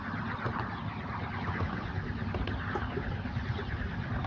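7¼-inch gauge miniature train running along its track, a steady rattling rumble of wheels and carriages broken by a few sharp clicks.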